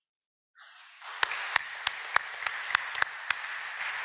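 Audience applause starting about a second in. A few sharp single claps stand out above the rest.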